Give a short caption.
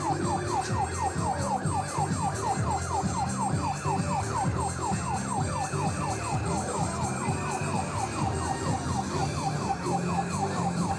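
An ambulance-style emergency siren in fast yelp mode.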